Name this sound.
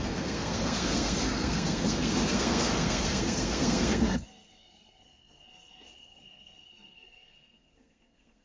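train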